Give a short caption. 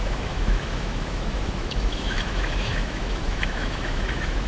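Canoe being paddled: paddle strokes dipping and splashing.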